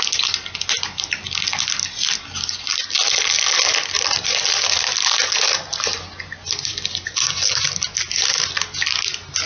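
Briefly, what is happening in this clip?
Reese's Peanut Butter Cup wrapper crinkling and rustling as it is unwrapped by hand, a dense crackle in long stretches with a few short pauses.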